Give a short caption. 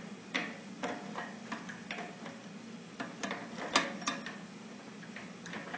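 Irregular metal clicks and knocks from the still door of a Union dry cleaning machine being worked by hand.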